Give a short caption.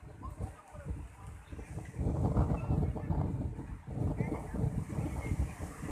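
Heavy wind buffeting on the microphone in long gusts by the sea, over a crowd of people talking.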